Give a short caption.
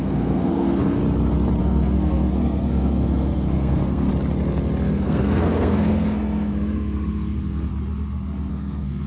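A motor vehicle's engine running steadily while under way.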